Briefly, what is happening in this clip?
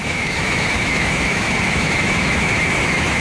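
N700-series Shinkansen high-speed train passing at speed on a curve.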